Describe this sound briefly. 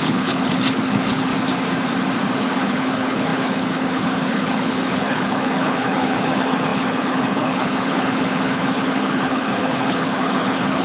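An engine running steadily at an even pitch through the work on the car.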